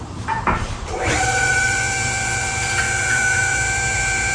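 MaxJax two-post low-rise lift's electric-hydraulic power unit being switched on: a few clicks, then about a second and a half in the pump motor starts and runs with a steady whine, raising the lift.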